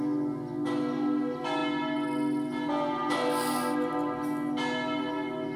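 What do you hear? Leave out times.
Full peal of four swinging church bells tuned B2, D3, E3 and G3 (two cast in 1804, two in 1855), ringing together.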